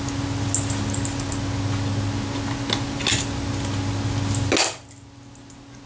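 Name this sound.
tweezers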